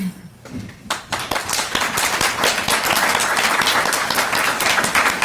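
Audience applauding. The clapping starts about a second in, builds quickly into a dense, steady applause and keeps going.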